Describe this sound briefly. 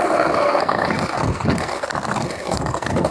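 Skateboard wheels rolling over rough asphalt: a steady grinding rumble.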